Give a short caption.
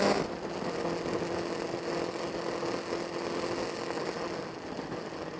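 Motorcycle engine under the rider, pulling up through the gears with its pitch rising in repeated sweeps.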